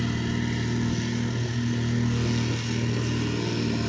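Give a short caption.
Petrol-engined vibrating plate compactor running steadily with a low, even hum.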